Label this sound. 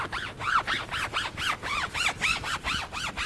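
applicator pad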